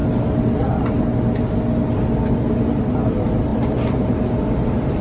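Steady machine hum of kitchen equipment, with a few faint light clicks on top.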